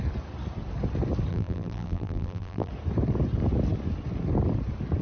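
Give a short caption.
City street ambience: car traffic on a wet road.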